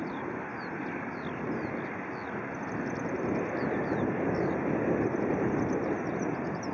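Airbus A319 jet engines at taxi power, a steady rushing hum, with many short, faint bird chirps high above it.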